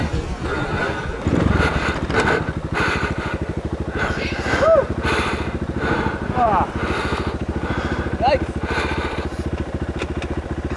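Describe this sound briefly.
Dirt bike engine idling steadily. Over it come a few short voice-like calls.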